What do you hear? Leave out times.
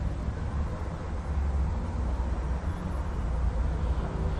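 Steady low rumble of background noise with no speech, its level wavering slightly.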